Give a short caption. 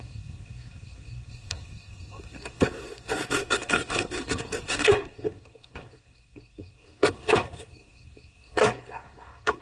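Kitchen knife chopping an apple on a wooden cutting board.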